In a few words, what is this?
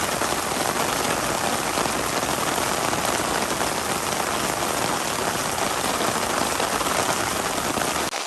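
rain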